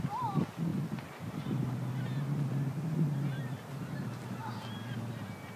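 Birds outdoors give a few short, bending calls, one about half a second in and several more through the middle and latter part, over a low steady hum.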